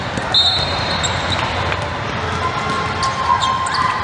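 Basketball game sounds on a hardwood court: the ball dribbling and bouncing, sneakers squeaking in short high streaks, and a steady din of voices around the gym.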